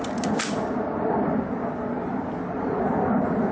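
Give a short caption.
Sharp slaps and clicks of a rifle being handled during a ceremonial rifle inspection: a few crisp cracks.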